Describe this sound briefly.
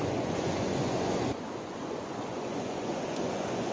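Steady rushing of a shallow rocky creek flowing over stones.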